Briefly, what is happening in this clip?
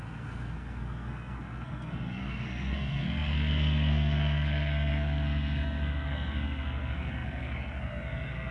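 Light aircraft engine during a touch-and-go.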